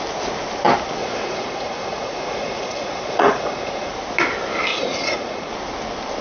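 Kitchen knife knocking on a cutting board three times as pork is sliced through for schnitzel, with a brief faint scraping just after the third knock.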